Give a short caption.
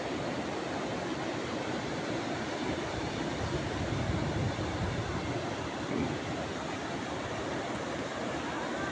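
Steady rushing noise of seaside wind and surf.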